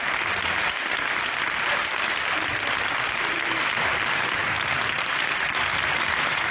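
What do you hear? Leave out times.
Audience applauding.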